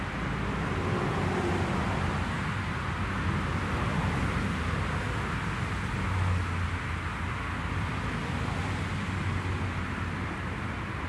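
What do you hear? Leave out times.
Turboprop airliner engines running at taxi power.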